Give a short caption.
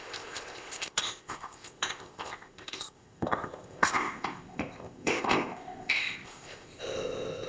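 A hand saw cutting through a hardwood block clamped in a vise, stroke after stroke in short runs.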